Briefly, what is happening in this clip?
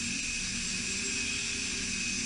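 DMG DMU 65 monoBLOCK five-axis CNC mill's spindle running at high speed as it cuts aluminium under flood coolant: a steady high whine over a lower machine hum, with the hiss of the coolant spray.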